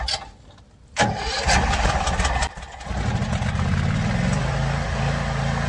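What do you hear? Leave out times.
18 hp gasoline engine of a Power Line pressure washer being started: it fires in two short bursts that cut out.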